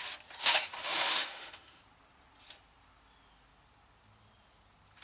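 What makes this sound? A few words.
metal panel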